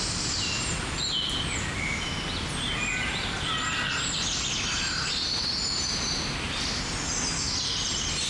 Mont-Saint-Guibert, Belgique - In the woods
Recording of the birds during springtime, in the woods of Mont-St-Guibert. There's a lot of wind in the trees.
Mont-Saint-Guibert, Belgium, 20 May 2017